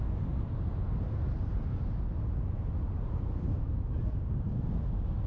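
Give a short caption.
A car driving at town speed: a steady low rumble of tyres and road noise, with a few swells as other vehicles pass.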